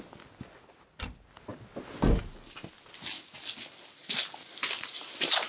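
A vehicle door slams shut with one loud thud a little over one and a half seconds in, after a softer knock. Scattered light footsteps and small scuffs follow.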